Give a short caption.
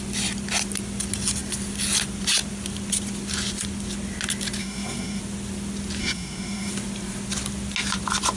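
Scissors snipping paper.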